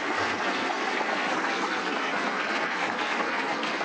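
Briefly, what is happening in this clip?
Audience applause, many people clapping.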